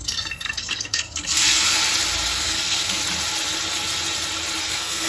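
Raw mutton pieces going into hot oil in a pressure cooker: a steady sizzle starts suddenly about one and a half seconds in and keeps going, with a few light clicks just before it.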